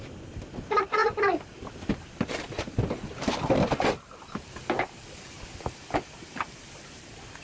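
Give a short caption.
Diced vegetables scraped off a plate with a silicone spatula and dropping into a non-stick frying pan: irregular taps, clicks and patter of the pieces landing.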